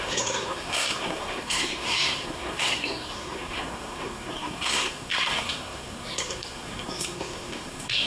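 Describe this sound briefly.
A wine taster slurping a mouthful of Chardonnay, drawing air through it: a string of short, hissy slurps and sucks.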